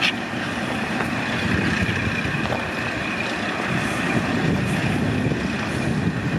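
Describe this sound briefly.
KiHa 40 diesel railcar's engine idling steadily while the railcar stands at the platform.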